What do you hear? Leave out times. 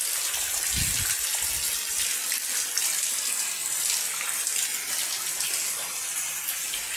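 Steady rain falling, an even hiss.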